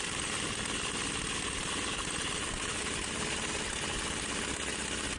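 Impact wrench hammering continuously on a lug nut of a trailer wheel, a loud rapid rattle that stops abruptly about five seconds in.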